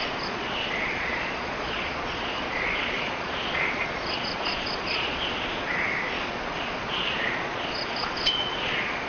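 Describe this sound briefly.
Night insect chorus: crickets chirping in short pulsed trains over a steady high-pitched drone.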